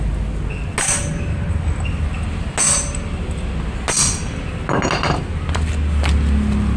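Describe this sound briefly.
Sharp metallic clinks of a tool and valve parts against a small motorcycle cylinder head during removal of the valve and its locks.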